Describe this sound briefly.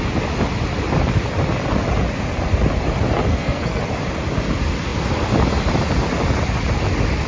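Rough surf breaking and washing onto a sandy beach, a continuous rushing that swells and eases, with wind buffeting the microphone and adding a low rumble.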